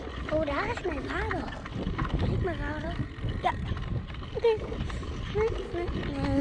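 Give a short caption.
A child humming and making wordless voice sounds that slide up and down in pitch, over a steady low rumble of wind and bike tyres rolling on brick paving, with a few knocks from bumps.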